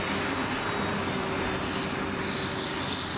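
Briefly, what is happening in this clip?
Tractor running, heard from inside its cab: a steady engine hum with a low rumble.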